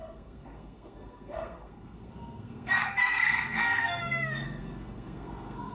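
A rooster crowing once: one long call starting about three seconds in and falling in pitch at the end.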